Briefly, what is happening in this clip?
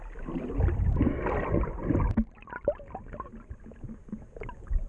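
Water noise at the surface.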